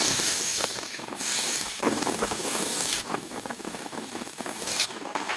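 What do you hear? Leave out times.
Knocks and taps of pine parts being handled and set on the workbench.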